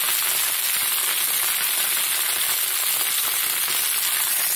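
Cut okra with sliced onion and green chillies frying in hot oil in a pan: a steady sizzle with fine crackling.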